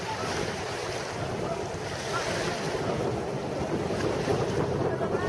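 Steady, distant jet roar from the Frecce Tricolori's Aermacchi MB-339 formation passing overhead, mixed with wind buffeting the microphone. A few faint high chirps sound over it.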